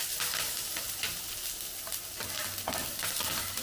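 Tempering spices sizzling and crackling in hot oil in a frying pan: curry leaves, dried red chillies and cumin, mustard, fenugreek and fennel seeds, with many quick pops over a steady hiss. A metal spatula stirs them near the end.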